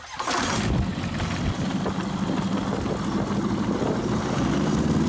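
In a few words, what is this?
aircraft engine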